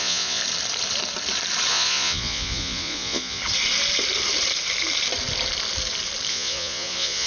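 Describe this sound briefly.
Fish steaks sizzling steadily in hot oil in a metal kadai. A few sharp clicks come first.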